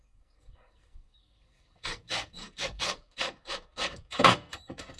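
Cordless drill cutting and driving into a timber bed-frame bar, heard as a run of short rasping strokes at about three a second, starting about two seconds in.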